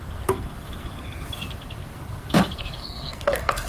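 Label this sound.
pouring liquid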